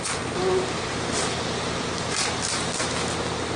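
A horse's hooves shifting on gravel: a handful of short crunches and clicks scattered through, over a steady low hum.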